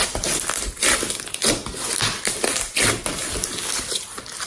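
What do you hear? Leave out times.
Hands squeezing and kneading a large lump of glossy slime: wet squishing with dense, irregular crackles and pops as air is pressed out.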